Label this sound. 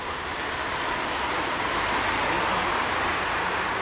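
jet engine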